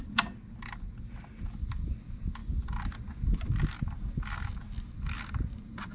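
Hand ratcheting screwdriver clicking in short back-and-forth strokes as it drives a T30 Torx screw.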